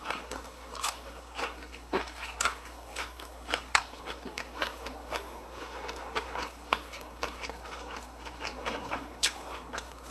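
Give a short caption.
Close-miked crunching, biting and chewing of crispy Nashville-style fried chicken tenders and crinkle-cut fries, many sharp crunches throughout, over a faint steady low hum.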